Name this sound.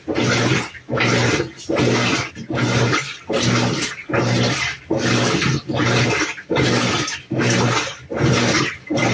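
washing machine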